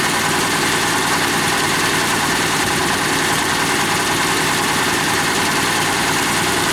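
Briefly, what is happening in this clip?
Small gasoline engine running steadily, belt-driving an air compressor pump that is pumping up the tank.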